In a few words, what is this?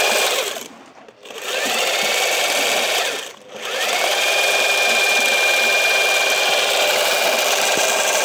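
grout gun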